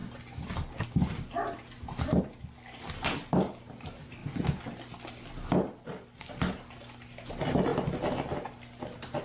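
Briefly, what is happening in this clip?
A Great Dane puppy gnawing and chewing on a raw deer shank bone.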